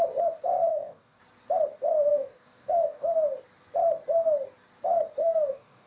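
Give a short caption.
Spotted dove cooing.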